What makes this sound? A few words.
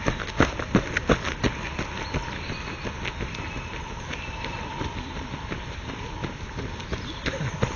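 footsteps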